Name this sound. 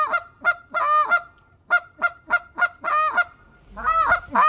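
goose call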